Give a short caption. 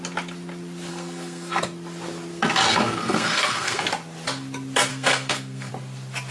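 Irregular clicks, knocks and clatter of parts being handled as the fence of a Bosch RA1181 router table is assembled: the fence knobs and a clear plastic bit guard being fitted onto the metal fence.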